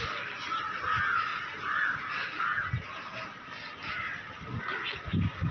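A crow cawing, three short calls in a row about a second in and fainter ones after, with a couple of low thuds near the end.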